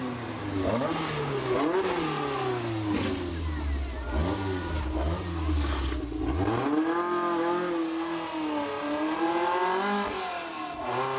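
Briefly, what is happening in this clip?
Historic rally cars driving one after another through a tight corner, engines revving up and dropping back over and over as they brake and accelerate past.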